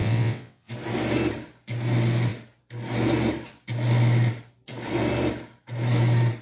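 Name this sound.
blender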